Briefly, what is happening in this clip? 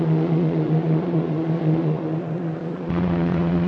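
High-horsepower outboard engines on bass boats running at full throttle as the boats pass one after another on plane, a loud steady drone.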